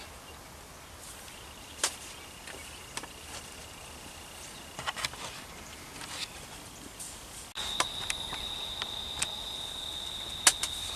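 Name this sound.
insect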